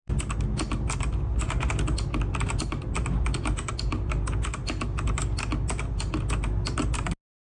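Fast typing on a TERPORT TR95 mechanical keyboard with Outemu Cafe (brown) tactile switches: a rapid, dense clatter of key presses that starts just after the opening and stops abruptly near the end.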